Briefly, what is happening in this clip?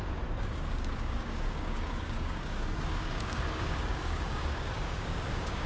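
City traffic on a wet street.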